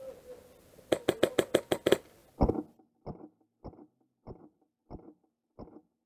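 A quick burst of about eight airsoft rifle shots in about a second. Then come about eight deeper, duller thumps spaced evenly a little over half a second apart: the burst played back in slow motion.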